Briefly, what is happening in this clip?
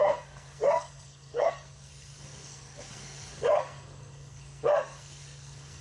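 Dog barking: about a dozen single sharp barks at uneven intervals, some in quick pairs, with a few softer yips between them.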